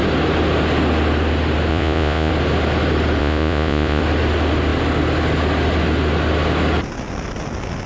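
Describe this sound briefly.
Cessna 152's four-cylinder Lycoming engine and propeller droning in the cockpit.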